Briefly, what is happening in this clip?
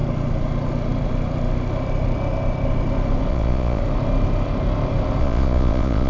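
Yamaha R15M's 155 cc single-cylinder engine running steadily on the move.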